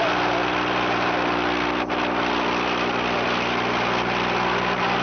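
Massey Ferguson 241 tractor's three-cylinder diesel engine running steadily under heavy load, pulling an 11-tine cultivator through the soil in first gear, high range.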